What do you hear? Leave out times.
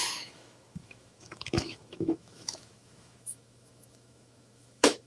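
Stiff poly burlap mesh petals rustling and crinkling as hands handle and fasten them to a wreath form, with scattered small clicks and taps.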